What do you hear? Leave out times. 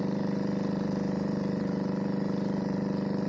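Pumpboat engine running steadily while under way: one loud, even droning note that holds the same pitch throughout.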